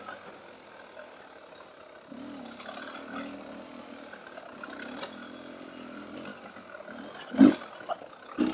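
Dirt bike engine running quietly under the trail ride, its pitch rising and falling with the throttle, with one sharp knock about seven and a half seconds in.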